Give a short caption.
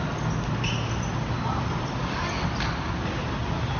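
Pickup basketball game on a hard court: the ball bouncing, short clicks and knocks of play, and players calling out.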